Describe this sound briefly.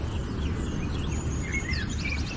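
Outdoor nature ambience.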